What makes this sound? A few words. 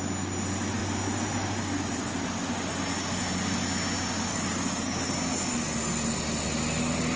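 engine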